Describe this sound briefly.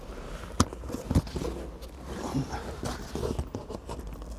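Irregular light clicks and knocks from handling loose dashboard bolts and pushing them into a piece of cardboard.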